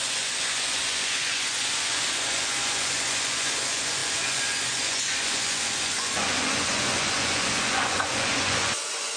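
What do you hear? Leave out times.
Horizontal metal-cutting band saw cutting a steel square tube under coolant: a steady hissing noise. The sound changes abruptly a few times.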